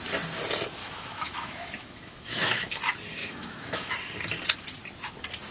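People eating rice by hand from metal plates: scattered small clicks and scrapes of fingers working rice against the plates, with chewing, and a louder scraping rustle about two seconds in.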